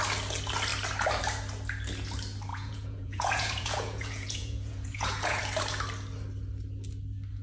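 Water sloshing and splashing in a small plastic tub as hands rub and scoop water over a Persian cat's wet coat, in irregular splashes that die down about six seconds in. A steady low hum runs underneath.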